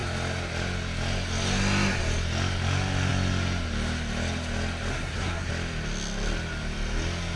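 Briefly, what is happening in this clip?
Can-Am Outlander XMR ATV's V-twin engine running hard under load, its pitch rising and falling with the throttle as the quad pushes through deep swamp water, with continuous splashing and churning of water and mud.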